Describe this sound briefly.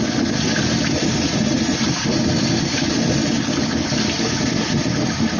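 Kitchen faucet running steadily, the water splashing over hair and into a stainless steel sink as the hair is rinsed.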